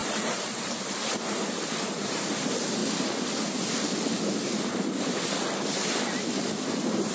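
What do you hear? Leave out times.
Wind buffeting the microphone over the steady wash of choppy sea water, gusting a little throughout.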